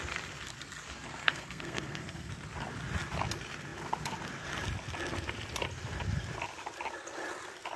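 Bicycle rolling slowly on a gravel road: scattered small crunches and ticks from the tyres on gravel over a low rumble, which dies down near the end.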